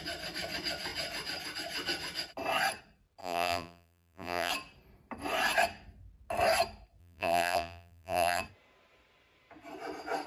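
Unglazed edge of a glazed ceramic stove tile being rubbed by hand against a flat abrasive piece to smooth and true it: a continuous scraping at first, then seven separate strokes about one a second that stop shortly before the end.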